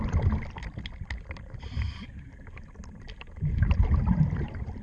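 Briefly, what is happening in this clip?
Scuba diver's regulator breathing underwater.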